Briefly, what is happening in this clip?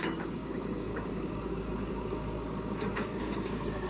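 JCB 3DX backhoe loader's diesel engine running steadily under load.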